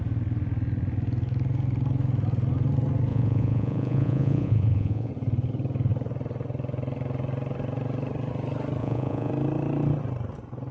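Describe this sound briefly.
Motorcycle engine running steadily under the rider while it travels along the road.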